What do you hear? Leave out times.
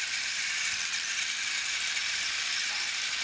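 Battery-powered TrackMaster toy engines running on plastic track: a steady high whir of their small motors and gears.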